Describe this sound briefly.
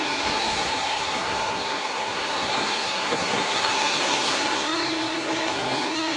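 Airliner jet engines across the airfield.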